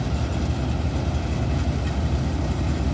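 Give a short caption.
John Deere 4WD tractor's diesel engine driving a mounted Standard TSC-513 combine harvester while it cuts and threshes paddy: a loud, steady run of engine and threshing machinery with no change in speed.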